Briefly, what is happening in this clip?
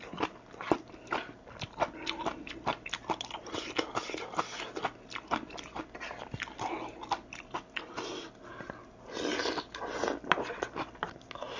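Close-miked eating: a man chewing and slurping mouthfuls of kimchi ramen with rice and crunching on onion kimchi, with many small mouth clicks and a few longer slurps.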